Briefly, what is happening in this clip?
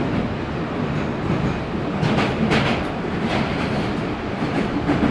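London Underground Northern Line 1995 Stock tube train running at speed through a deep-level tunnel, heard from inside the carriage: a steady rumble of wheels on rail with irregular clacks and rattles.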